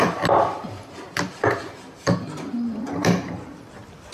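Handling knocks from a trimmer router and spanners: about six sharp clicks and knocks, metal against metal and against the plywood workbench, while the router bit's collet nut is tightened.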